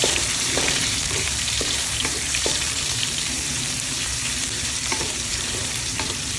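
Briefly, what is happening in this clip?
Pork fat frying quietly in a stainless steel wok, with scattered clicks and scrapes of a wooden spatula and a wire strainer.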